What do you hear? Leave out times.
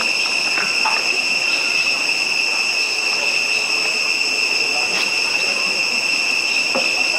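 Steady, high-pitched drone of insects calling without a break, with a few faint clicks now and then.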